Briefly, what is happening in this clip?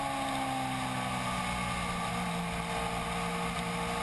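2007 Suzuki GSX-R inline-four through a Jardine slip-on exhaust, accelerating hard with its pitch climbing.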